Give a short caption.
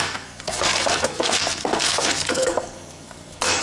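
Irregular clattering and clinking in dense spells.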